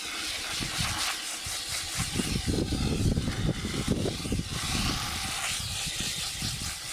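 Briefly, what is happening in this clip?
Water from a garden-hose spray nozzle pouring into a plastic bucket of wheat grain, a steady splashing hiss as the grain is covered with clean water to soak.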